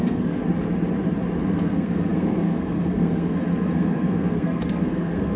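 Steady hum and hiss of computer fans with a faint low tone, broken by sharp mouse clicks: one at the start and another about four and a half seconds in.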